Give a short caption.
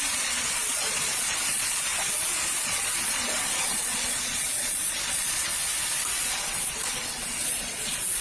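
Shredded ash gourd frying in hot oil and spice paste in a metal pan: a steady sizzling hiss that slowly dies down, while a metal spatula stirs it.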